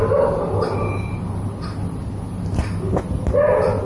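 Two short animal calls, about three seconds apart, over a faint steady low hum and a few light clicks.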